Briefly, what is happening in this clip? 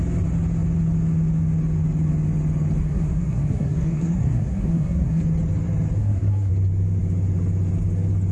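A 1972 Corvette C3's LT-1 V8 runs steadily while driving, heard from inside the car.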